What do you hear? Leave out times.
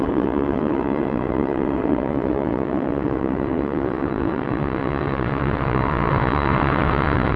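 Boeing 767-300ER's twin jet engines running as the airliner rolls out along the runway after touchdown.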